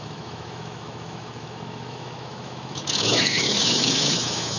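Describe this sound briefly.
Wood-Mizer LT35 HD sawmill engine idling.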